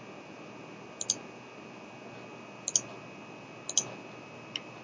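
Computer mouse button clicking: three quick press-and-release double ticks spaced a second or so apart, then a fainter single tick near the end, over near silence.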